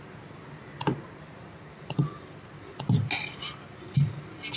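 A metal ladle knocking against a stainless steel bowl while stirring thick batter: about five sharp clicks, roughly one a second, each with a soft low thud.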